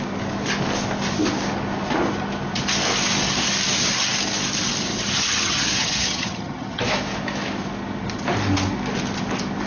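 Hands rubbing and sweeping flour across a sheet of baking paper: paper rustling and scraping, with a long stretch of loud swishing in the middle and scattered small taps.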